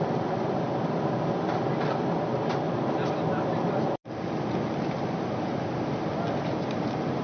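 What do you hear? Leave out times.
Steady cabin noise inside a Boeing 747-8I airliner in descent: the drone of its GEnx turbofan engines and the airflow rushing past the fuselage.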